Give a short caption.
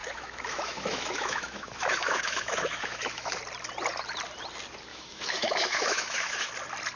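A hooked bass splashing and thrashing at the water's surface beside a boat, in three bouts.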